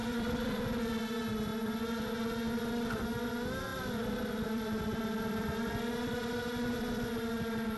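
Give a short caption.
Tarot Robocat 280 quadcopter's motors and propellers whining steadily, heard from its own onboard camera.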